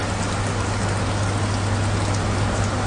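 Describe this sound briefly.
Steady rain falling, with a few scattered drip ticks, over a constant low hum.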